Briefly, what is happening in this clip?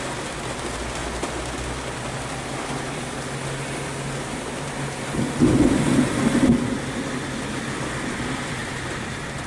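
Steady rain hissing and pattering on a car's roof and windshield, heard from inside the car.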